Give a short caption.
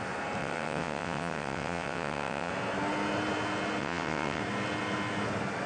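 A car driving at a steady speed, heard from inside the cabin: steady engine and tyre road noise with humming tones that shift in pitch now and then.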